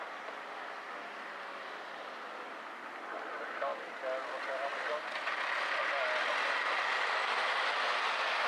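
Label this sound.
light aircraft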